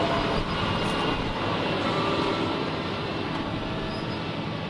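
Fendt 936 Vario tractor's six-cylinder diesel engine running steadily under load as it pulls a ridger through the soil, growing fainter as the tractor moves away.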